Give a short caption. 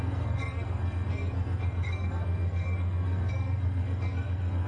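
Passenger train's diesel locomotive running with a loud, steady deep drone as the train creeps along below.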